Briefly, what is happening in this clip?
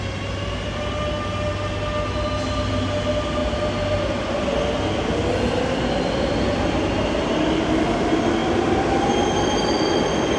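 Metro train running on another track out of sight.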